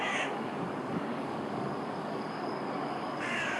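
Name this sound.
bird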